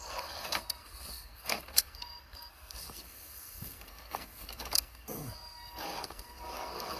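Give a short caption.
RC crawler's small electric motor whining on and off, with irregular clicks and scrapes as it drives.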